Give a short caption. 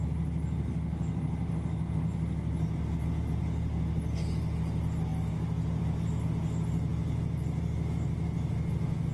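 Steady low engine and road drone heard from inside a moving vehicle, an even hum with no change in speed or pitch.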